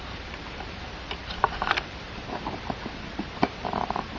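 Fingers scratching and picking at the tape seal on a cardboard box: scattered small clicks, taps and scrapes, the sharpest about one and a half, two and three and a half seconds in.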